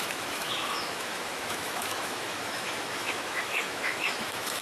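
Rotten log being broken apart by hand: a sharp crack at the start, then a few short snaps and crackles of decayed wood crumbling, over a steady outdoor hiss.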